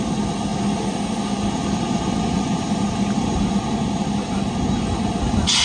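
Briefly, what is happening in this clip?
A steady low rumble.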